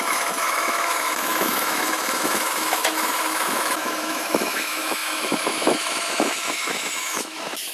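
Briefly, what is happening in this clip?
A run of different power tools working wood, changing abruptly several times.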